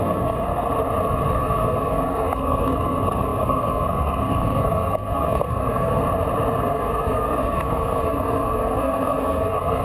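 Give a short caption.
Steady rush of wind and road noise on a bicycle-mounted camera during a fast descent.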